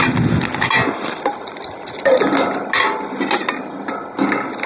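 Nested Primus camping pots clinking together as they are unstacked and handled on a table: about four sharp metal clinks, the loudest about a second in.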